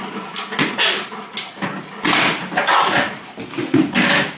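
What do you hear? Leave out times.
Plastic toys and toy bins clattering and knocking as toddlers rummage through them.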